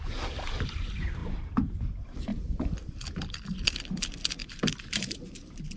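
Water lapping against the hull of a small boat drifting at rest, under a low steady rumble. A run of sharp knocks and clicks comes in the middle.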